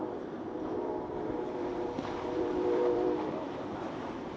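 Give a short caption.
Boat engines running with a steady droning hum over wind rumble on the microphone.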